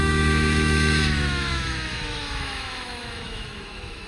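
SAB Goblin 700 electric RC helicopter's Scorpion brushless motor and rotor blades running steadily after touching down, then spooling down from about a second in: the motor whine and blade sound fall steadily in pitch and fade as the rotor slows.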